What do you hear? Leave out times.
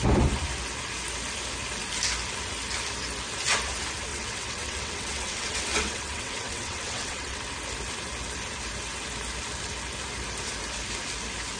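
Ground beef, onions and melting cheese sizzling in a skillet: a steady frying hiss.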